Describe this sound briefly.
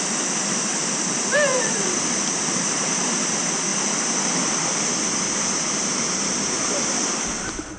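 Water sloshing and gurgling around a half-submerged action camera.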